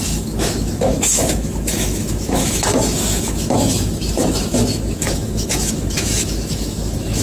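Footwork of a man shadow boxing on a ship's deck: irregular knocks and scuffs of his feet close to the microphone, over a steady low hum.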